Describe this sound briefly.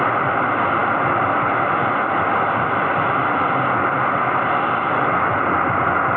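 Belka-DX shortwave receiver in AM mode on 6205 kHz, giving a steady hiss of static with no clear programme audible. The pirate station's signal is weak, down in the noise.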